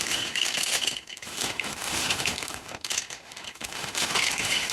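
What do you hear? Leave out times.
A hand rummaging through a heap of loose pencils and small party favors, with the pencils clicking and rattling against one another in a dense, irregular clatter.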